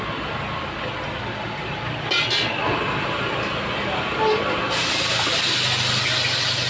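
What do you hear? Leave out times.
Metal clinks and clanks of a cooking utensil against a wok.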